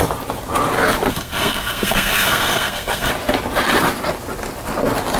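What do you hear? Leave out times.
Cardboard packaging being handled and opened: rustling, scraping and occasional knocks.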